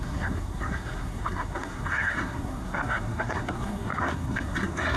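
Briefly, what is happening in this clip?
Clothing, boots and body scraping and scuffing against rock, with small clicks and crunches of grit, as a caver crawls through a tight cave passage.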